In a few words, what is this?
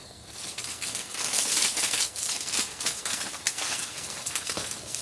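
plastic packet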